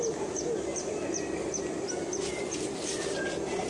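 A small bird chirping: a quick, evenly spaced series of short high chirps, about three or four a second, over a steady low background noise. There is a brief click at the very start.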